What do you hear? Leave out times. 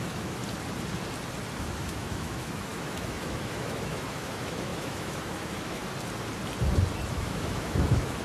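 Heavy, steady downpour in a violent thunderstorm.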